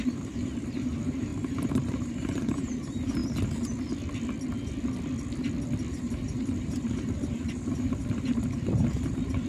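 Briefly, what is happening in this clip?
Steady riding noise from a bicycle rolling along an asphalt road: wind rumbling on the microphone over the hum of the tyres.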